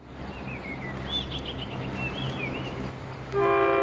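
Birds chirping over a faint low hum. About three and a half seconds in, the horn of an approaching Thai Railways NKF diesel railcar train sounds: a loud, steady blast of several tones at once, still sounding at the end.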